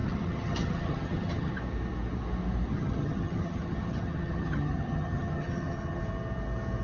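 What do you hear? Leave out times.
Cabin noise of the Eizan Electric Railway "Hiei" electric railcar moving slowly along a station platform: a steady low rumble and motor hum.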